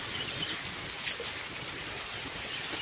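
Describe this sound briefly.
Wood fire crackling under a steady hiss, with scattered sharp pops.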